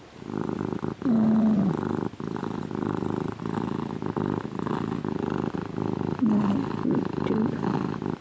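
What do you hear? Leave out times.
Domestic orange tabby cat purring loudly and steadily, close to the microphone, with a few short pitched sounds over it.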